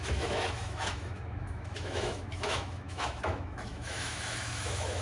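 Black foam drawer-liner sheet rubbing and scraping against a metal tool-chest drawer as it is pressed in for a snug fit, in several short scrapes over a steady low hum.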